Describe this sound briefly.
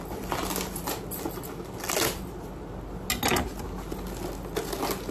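A taped courier parcel being cut open with a knife and unwrapped by hand: scattered crinkling, scraping and small clicks of packaging.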